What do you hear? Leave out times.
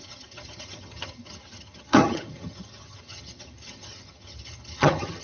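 A metal spoon knocking and clinking as spoonfuls of sugar are scooped from a plastic container and sprinkled over apple slices in a frying pan. There are about six short, sharp knocks in three clusters.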